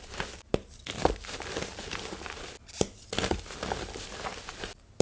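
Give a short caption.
Molded blocks of gym chalk crushed and crumbled between the fingers.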